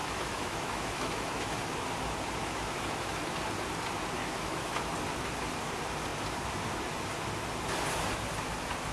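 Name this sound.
rain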